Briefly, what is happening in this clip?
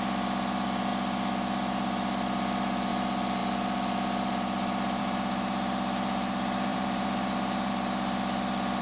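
Kubota V2203 four-cylinder diesel engine running steadily at an even speed on a test stand.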